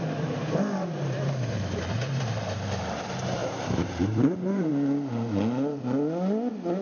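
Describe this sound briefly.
Mk2 Ford Escort rally car's engine revving hard on a gravel stage, its pitch rising and falling through gear changes and lifts as it slides through a corner.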